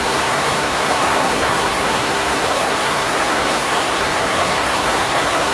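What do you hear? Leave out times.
Steady, even rushing noise of running water.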